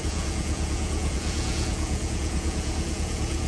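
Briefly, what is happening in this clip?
Corvette Stingray's 6.2-litre V8 idling steadily with an even low pulse while the power-retractable hardtop closes, a few faint mechanical clicks from the roof mechanism over it.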